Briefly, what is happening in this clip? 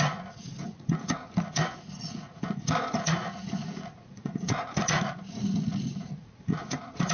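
1890 Dart wheeled addressing typewriter printing letter by letter: about nine pairs of sharp metallic clacks as the knob is pushed down and released, with a low rattle of the type wheel and wheels between strokes.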